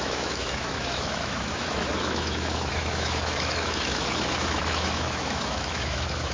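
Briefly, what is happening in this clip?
Bristol M1C monoplane's Le Rhône rotary engine running steadily in flight.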